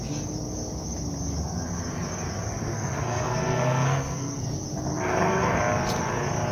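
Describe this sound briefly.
Crickets chirring outdoors at night, a steady high-pitched trill that never stops, over a low background rumble.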